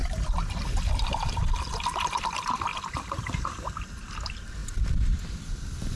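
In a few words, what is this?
pouring water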